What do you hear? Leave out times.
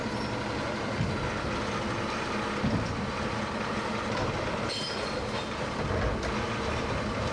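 Diesel engine of a 2018 Peterbilt 320 side-loading recycling truck running as it creeps up to the curbside carts.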